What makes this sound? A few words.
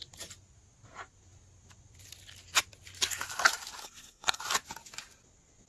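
slime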